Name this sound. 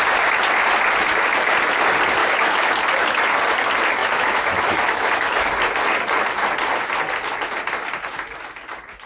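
audience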